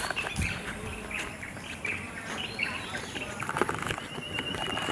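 Outdoor ambience of birds chirping and insects buzzing, with a thin steady high note starting about four seconds in.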